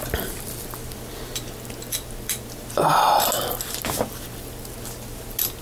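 Vintage Craftsman 3/8-inch drive quick-release ratchet being handled and worked by hand. It gives scattered small metallic clicks from its mechanism, with a short rasping burst about three seconds in.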